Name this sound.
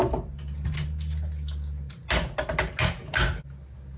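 rifle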